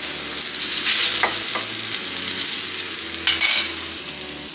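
Ripe plantain slices sizzling in a hot square frying pan: a steady hiss, with a couple of faint taps and one louder brief knock about three seconds in.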